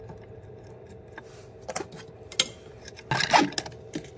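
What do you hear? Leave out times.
Scattered small clicks, taps and rustles of hands handling wires, connectors and a plastic project box while wiring a controller board, in irregular clusters, over a faint steady hum.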